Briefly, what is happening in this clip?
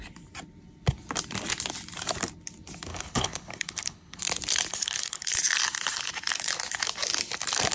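A foil trading-card pack wrapper being torn open and crinkled.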